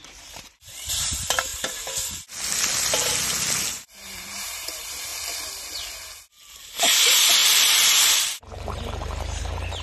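Cooking sounds in short cut-together segments: pieces of potato and brinjal sizzling and frying in oil in a wok as a spatula stirs them, with the loudest burst of sizzling about six and a half seconds in. Near the end, the curry is bubbling in the pot.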